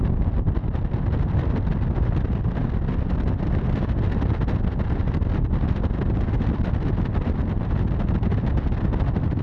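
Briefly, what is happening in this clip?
Steady wind rush over a microphone on a camera mounted on the roof of a fast-moving car, with vehicle noise underneath, heaviest in the low end and unbroken throughout.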